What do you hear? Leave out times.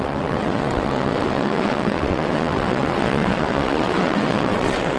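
Whitewater rapid rushing and churning steadily around a kayak running it, with wind on the microphone.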